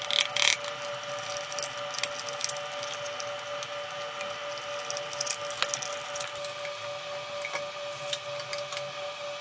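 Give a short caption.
Flat-pack cabinet being assembled by hand.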